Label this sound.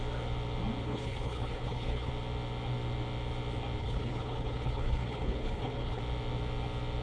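mains hum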